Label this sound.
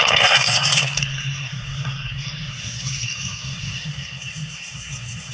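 rattle, dog eating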